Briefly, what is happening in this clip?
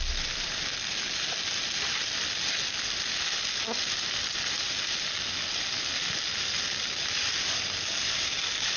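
Shrimp, vegetables and pasta sizzling in olive oil in a pot on a backpacking stove, a steady high hiss.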